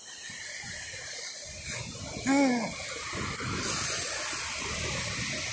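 A low, uneven rumble of outdoor noise on a phone microphone at the beach, most likely wind and distant surf, building up about one and a half seconds in, with a man's short "oh" partway through.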